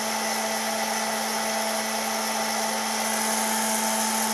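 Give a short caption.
Hot-air popcorn popper running steadily, its fan and heater blowing air through roasting coffee beans, with a steady motor hum.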